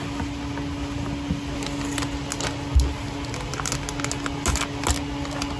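Packaging being handled by hand: scattered crinkles of a plastic bag and light clicks and taps against a cardboard box, with one dull thump about three seconds in, over a faint steady hum.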